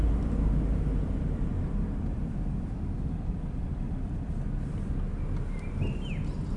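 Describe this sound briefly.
Nissan Primera driving slowly, heard from inside the cabin: a steady low engine and tyre-on-road rumble, the engine note shifting in pitch with speed.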